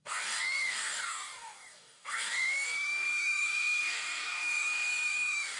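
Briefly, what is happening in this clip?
Waring Ambassador blender's brushed motor run in bursts, a whine that rises in pitch as it spins up and falls as it winds down.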